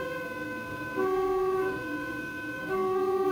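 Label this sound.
siren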